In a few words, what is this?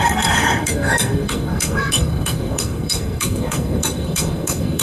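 knife chopping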